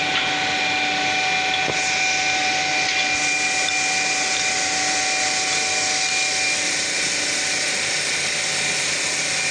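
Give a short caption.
Five-blade mosaic tile-cutting saw running steadily as its blades cut through stone tiles under a cooling water spray, a steady whine over a hissing grind.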